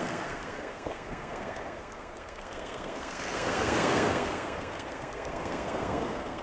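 Small surf waves washing onto a sandy beach, with one wave breaking louder about three and a half seconds in.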